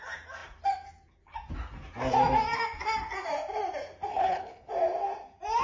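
A toddler laughing in repeated bursts, with a short pause about half a second in.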